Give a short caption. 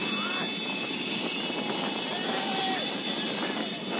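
Several motorcycle engines running together at riding speed around a racing horse cart, with men shouting over them and wind on the microphone.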